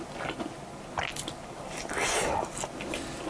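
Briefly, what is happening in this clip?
Mouth sounds of a person eating creamy wide-noodle pasta and hamburger steak.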